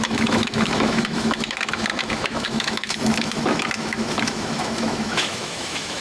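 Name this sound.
hail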